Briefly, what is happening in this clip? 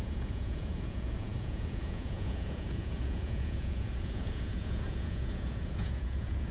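Steady low rumble of a TGV Atlantique high-speed train running at speed, heard inside the passenger cabin, with a few faint clicks.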